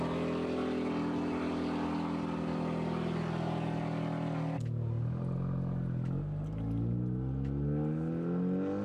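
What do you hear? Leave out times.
A big-turbo Ford Focus ST's 2.0-litre EcoBoost four-cylinder running after being started.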